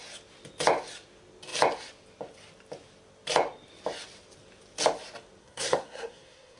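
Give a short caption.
Large kitchen knife chopping a peeled onion into big chunks on a plastic cutting board.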